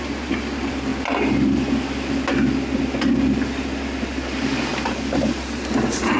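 Car cabin noise while driving: a steady low drone from the engine and the road. A few sharp clicks come at uneven intervals over it, about a second apart.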